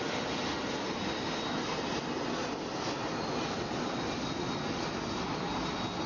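Airbus A320's twin jet engines at takeoff power as it climbs away: a loud, steady rushing jet noise with a faint thin whine on top. Near the end it cuts off abruptly to a quieter low rumble.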